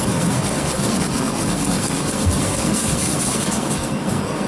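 Flour being sifted through a stainless-steel mesh sieve into a steel bowl: a faint, quick, repeated scratchy rustle as the sieve is shaken, with one soft thump about halfway through.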